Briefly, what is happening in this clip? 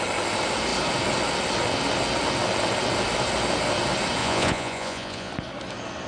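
Roomba robot vacuum running with its microphone riding on top: a steady whir of its motor and brushes, broken by a few sharp knocks.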